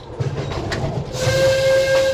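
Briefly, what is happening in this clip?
Miniature railway train rolling along with its wheels clicking over the rail joints.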